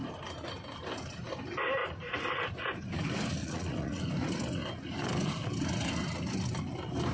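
A GE U20C (GEU-20) diesel-electric locomotive running under way, heard from its outside walkway as a steady low rumble of engine and running gear. A brief rougher, brighter burst comes about one and a half seconds in.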